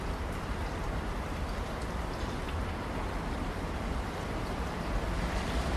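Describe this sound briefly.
Steady rainfall with scattered individual drops ticking.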